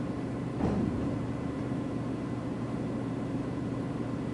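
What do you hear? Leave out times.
Steady low mechanical hum of the room.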